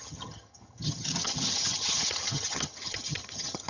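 Bicycle jolting and rattling over a rough dirt trail at speed: tyre noise with a string of sharp knocks from the bumps, quieter for about the first second.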